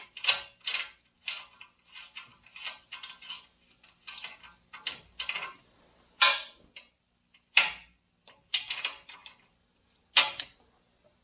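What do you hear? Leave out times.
Steel parts and a wrench clinking as a bolted-on steel spindle shell is taken apart: a long run of short metallic clicks, with a few louder clanks.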